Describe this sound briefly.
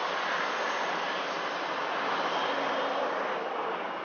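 Jet airliner engines as the plane comes in to land.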